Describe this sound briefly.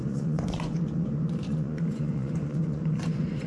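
Plastic duct guards and small parts of a GEPRC Cinelog 35 FPV drone being handled and fitted together on a workbench: scattered light clicks and clinks.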